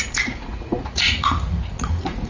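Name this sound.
chewing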